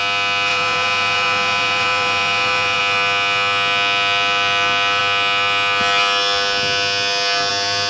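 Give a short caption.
Wahl Magic Clip cordless hair clipper buzzing steadily as it is run over the nape of the neck, cutting the hair short in a fade.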